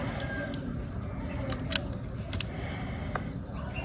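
Two sharp clicks, about one and a half seconds in and again half a second later, with a few fainter ticks, over a low steady background rumble. A rooster's crow trails off at the very start.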